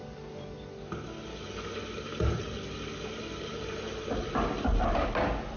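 Wooden cutting boards being set down and shifted on a kitchen countertop: one sharp knock about two and a half seconds in, then a quick run of knocks and scrapes near the end.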